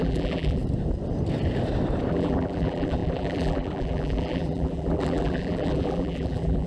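Wind buffeting the microphone over the rumble of mountain bike tyres rolling fast over a rocky dirt trail, with scattered knocks and rattles from the bike.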